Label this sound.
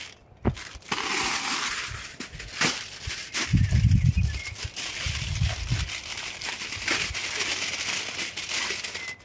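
aluminium foil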